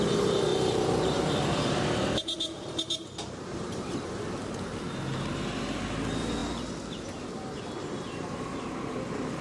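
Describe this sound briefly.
Busy street-market ambience: scooters and motorcycles running past, general traffic, and a crowd of indistinct voices.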